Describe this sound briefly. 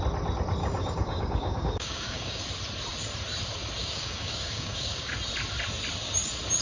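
Outdoor summer ambience: a steady background of insects with short, repeated high bird chirps.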